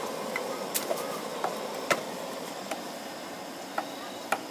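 A knife dicing a block of Spam on a cutting board: several irregular light taps of the blade striking the board, over a steady rushing background noise.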